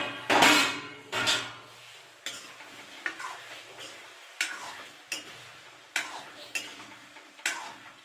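A few loud metal clatters as the steel lid comes off, then a metal ladle scraping and clinking against a steel kadai while chicken curry is stirred, about one stroke every two-thirds of a second.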